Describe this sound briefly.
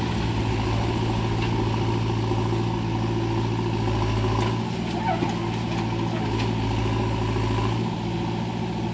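Diesel engines of a JCB 3DX backhoe loader and a farm tractor running steadily, the engine note shifting in steps as the backhoe digs and loads soil into the trailer.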